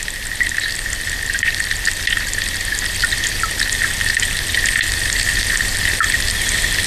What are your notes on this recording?
hydrophones capture the low drone of tractor on the close road